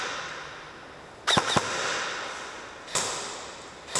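Airsoft guns firing single shots: sharp cracks, a quick pair about one and a half seconds in, then one roughly each second after. Each crack echoes and dies away slowly through a large, empty concrete hall.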